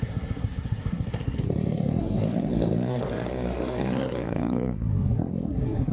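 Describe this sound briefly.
2005 Triumph T100 parallel-twin with Keihin CR Special carburettors and a race exhaust, idling.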